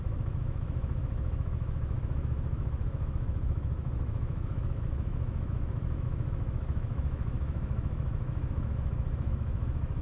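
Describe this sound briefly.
Small-displacement motorcycle engine idling steadily, with an even, unchanging level.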